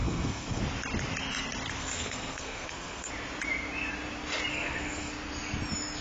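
A faint run of small, sharp clicks and ticks, about a dozen spread unevenly over three seconds and one more a little later, over a low steady hum.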